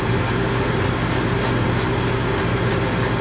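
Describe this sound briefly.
Steady low machinery hum with a rush of air, unchanging throughout.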